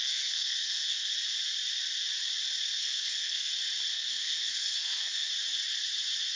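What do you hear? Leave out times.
A steady, high-pitched insect chorus drones without a break, holding one even pitch throughout.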